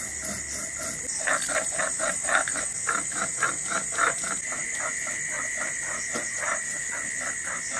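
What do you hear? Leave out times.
Night insects chirring steadily in two high tones.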